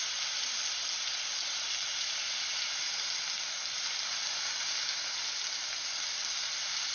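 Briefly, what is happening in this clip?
Lamb sizzling as it fries on a grill plate: a steady hiss.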